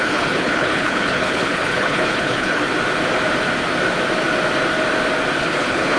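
Sendai City Subway 1000N-series train running at speed, heard from inside the car: a steady rumble of wheels on rail with a faint steady whine over it.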